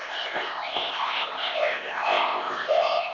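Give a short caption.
Crowd of spectators chattering and calling out in a large hall.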